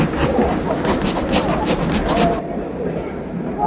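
Pencil writing on paper in a quick run of scratchy strokes, stopping abruptly about two and a half seconds in.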